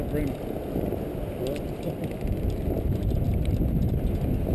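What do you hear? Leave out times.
Low, shifting rumble of wind and sea around a small boat at sea.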